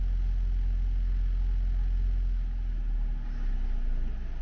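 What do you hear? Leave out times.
A London bus's engine drone heard from on board.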